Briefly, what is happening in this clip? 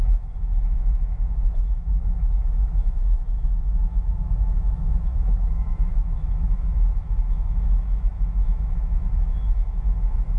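Car driving at steady speed, heard inside the cabin: a loud, continuous low rumble of engine and road noise.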